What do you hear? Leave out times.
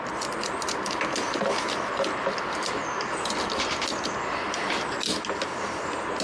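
Small metallic clicks and taps as a nut is fitted by hand onto the bolt of a motorcycle exhaust can's hanger bracket.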